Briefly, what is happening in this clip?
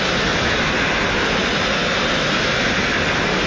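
Sandblasting a boat hull: a steady, unbroken hiss of abrasive blasting from the nozzle, driven by an air compressor.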